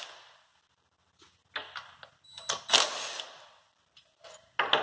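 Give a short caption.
Cordless drill-driver running in several short bursts, each starting sharply and dying away, as it backs the bolts out of a throttle body.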